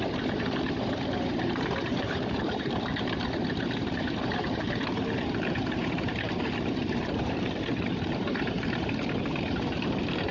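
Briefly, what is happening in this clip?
Piston engines of propeller-driven fighter aircraft running at a steady idle, a continuous even drone.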